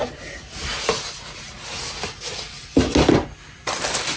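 Hermès cardboard gift box being opened: soft rubbing and sliding of the lid, a brief loud knock about three seconds in, then tissue paper rustling near the end.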